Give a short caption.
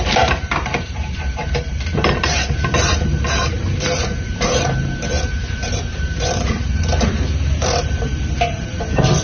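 Hand ratchet wrench clicking in quick runs of strokes, backing out a rear brake caliper bracket bolt.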